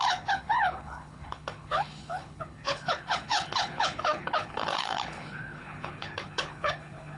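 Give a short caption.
Indian ringneck parakeets calling in quick runs of short, squeaky chirps, each falling in pitch.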